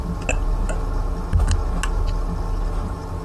Sound effects > Objects / House appliances
GAMEVideo-Blue Snowball Microphone, MCU Nintendo, DS, Console, Buttons Nicholas Judy TDC
Nintendo DS console buttons.
Blue-brand, console, foley, nintendo-ds